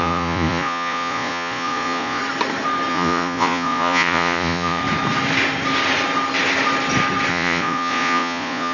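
Vehicle reversing alarm beeping steadily, one short beep of the same pitch about once a second. Two sharp racket strikes on a tennis ball about a second apart sound about two and a half seconds in.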